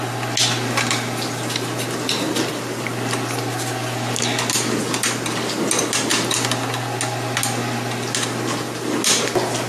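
Small irregular clicks and taps from a screwdriver and plastic parts being handled as an opened Toshiba Satellite laptop is put back together, with a sharper click shortly after the start and another near the end. A steady low hum runs underneath.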